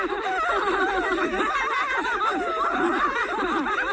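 Several women laughing together, their high, wavering voices overlapping throughout.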